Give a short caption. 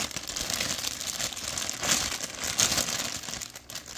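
Clear plastic bag crinkling as the laptop's wrapped power adapter and cord are handled.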